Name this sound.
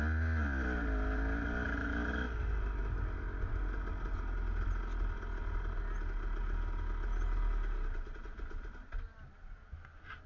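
dirt bike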